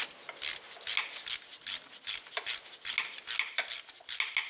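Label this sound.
ratchet wrench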